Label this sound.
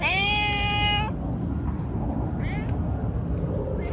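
cat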